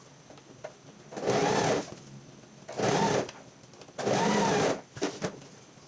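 Electric domestic sewing machine stitching bias tape onto a cotton dish towel in short runs: three bursts of under a second each, the first about one and a half seconds in, with quiet pauses between them, and a fourth starting at the very end.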